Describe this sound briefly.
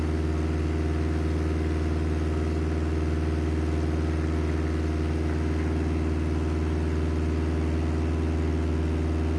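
An engine running steadily under load, with the hiss of a high-pressure water jet blasting seed oysters off a boat deck.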